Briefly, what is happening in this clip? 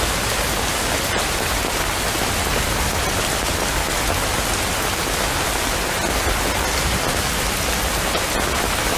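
Steady rainfall: an even, continuous hiss with a few faint drop ticks.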